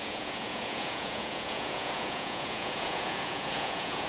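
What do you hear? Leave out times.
Plastic film washing line running: a steady, loud rush of water and churning machinery, with a faint motor hum underneath.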